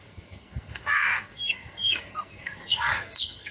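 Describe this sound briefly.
Birds chirping and calling: many short chirps and quick trills.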